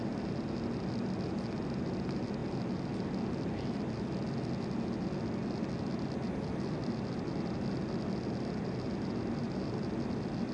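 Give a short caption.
Steady cabin noise of an Airbus A330-300 in flight shortly after takeoff: the jet engines and rushing air, a deep even drone with a faint high hiss over it.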